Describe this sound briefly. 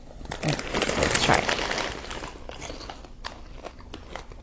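Crunching and chewing of hard-shelled, candy-coated popcorn close to the microphone.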